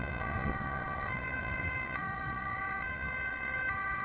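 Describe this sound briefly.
Motorway traffic running past below.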